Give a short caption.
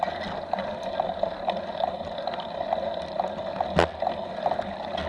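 Steady rushing noise of a mountain bike riding a forest dirt trail, picked up by a camera on the bike: wind and tyre rumble, with scattered sharp knocks and rattles from bumps.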